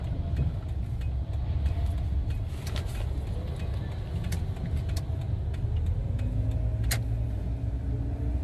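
Pickup truck driving, heard from inside the cab: a steady low rumble of engine and road noise, with a few light clicks and rattles scattered through it.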